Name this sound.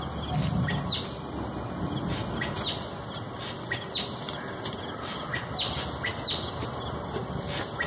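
tap water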